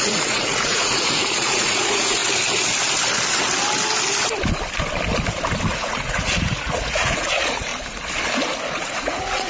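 Water rushing steadily, then cut off abruptly about four seconds in; after that, quieter water with scattered splashes.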